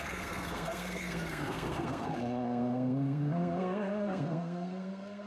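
VW Polo R5 rally car's turbocharged four-cylinder engine at racing speed: first a loud passing wash of engine and road noise, then the engine note rising in pitch as it accelerates hard, with two brief breaks like gear changes. It cuts off suddenly near the end.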